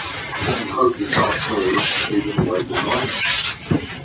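A man going down a carpeted indoor staircase: three hissing rushes about a second apart, with soft footfalls between.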